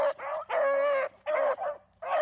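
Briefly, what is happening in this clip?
A pack of beagles baying as they run a rabbit's track, a dense run of overlapping howling cries.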